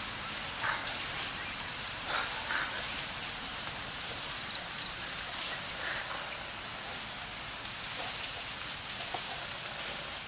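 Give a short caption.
Insects droning in a steady, high-pitched chorus over outdoor background noise.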